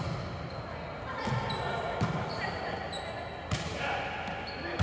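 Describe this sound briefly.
Indoor volleyball being played in a large, echoing gym: sharp smacks of the ball off players' hands and forearms during rallies, mixed with players' shouted calls and chatter.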